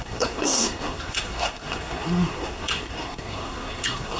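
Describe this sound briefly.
Close-up mouth sounds of a person eating rice and roast chicken by hand: chewing and biting with scattered wet smacks and clicks, now and then a crunch.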